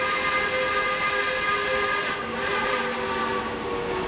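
Steam locomotive whistle blowing one long, held blast of several pitches at once, easing off briefly in the middle and swelling again near the end, over the rolling noise of the passing train.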